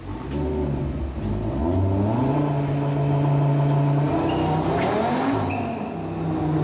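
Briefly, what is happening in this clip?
Audi RS3's 2.5 TFSI five-cylinder turbo engine revving under launch control with the handbrake pulled, in a parking garage.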